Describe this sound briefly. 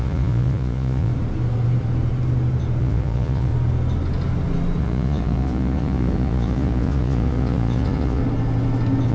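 Interior of a Nova LFS hybrid-electric city bus: it stands with a low hum.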